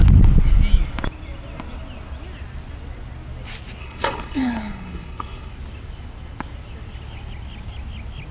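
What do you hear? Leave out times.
Tennis serves.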